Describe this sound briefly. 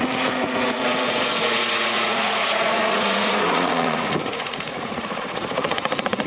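Magni M16 autogyro flying overhead, its engine and pusher propeller running steadily and growing louder.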